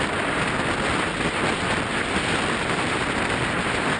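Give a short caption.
Steady rush of wind on an onboard camera microphone riding on an RC flying-wing plane in flight, mixed with the plane's propeller running.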